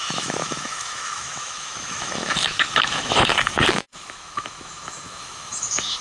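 Footsteps of a hiker walking through deep mud on a wet trail, a run of heavy steps from about two and a half seconds in that cuts off suddenly about four seconds in. A short descending bird call follows near the end over a faint outdoor background.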